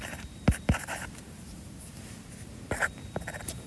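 Stylus tapping and stroking on a tablet's glass screen while letters are written by hand: a few faint, short taps, grouped in the first second and again about three seconds in.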